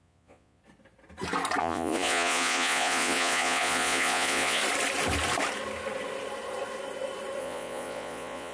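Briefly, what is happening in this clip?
A few sharp clicks and knocks.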